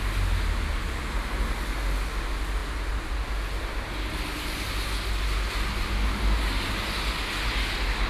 Baknhofplatz, Munich 德國 - In front of the station square
In front of the station square, Traffic sound